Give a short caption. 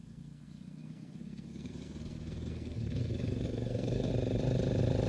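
Honda CRF250 trail bike's single-cylinder engine running on a rocky track, growing louder as the bike approaches.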